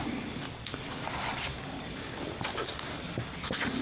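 Thin cardboard and cotton-gloved hands rustling as a folding knife blade is set against the card's edge, with several short, faint scratches of the steel on the card.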